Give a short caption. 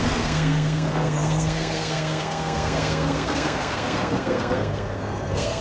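A motor vehicle's engine running steadily.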